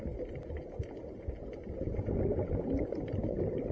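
Muffled underwater rumble and crackle of a scuba diver breathing through a regulator, with exhaled bubbles, heard through an underwater camera housing. It grows louder from about halfway through.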